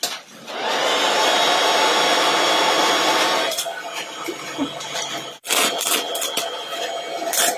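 Welding arc from an MMA-250XL inverter stick welder, struck between the electrode holder and the earth clamp to test the machine after its IGBTs were replaced. A steady hiss runs for about three seconds, then after a short break the arc crackles and sputters irregularly for the last few seconds, showing the repaired welder is putting out current.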